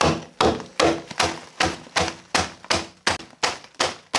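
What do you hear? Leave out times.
Lumps of charcoal rustled in a paper sack and a plastic zip bag.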